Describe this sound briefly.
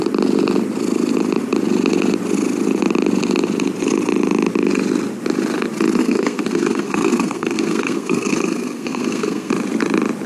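Cat purring steadily and close up, the purr swelling and easing a little as it goes.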